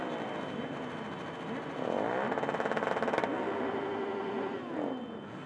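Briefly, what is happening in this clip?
Motorcycle engines revving in a crowd of idling bikes.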